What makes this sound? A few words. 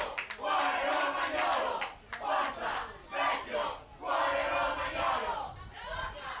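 crowd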